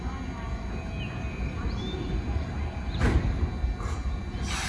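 An E235 series electric train standing at a platform with its equipment humming low and steady, and a few small birds chirping. A sharp noise sounds a little after three seconds, and a steady hiss starts near the end.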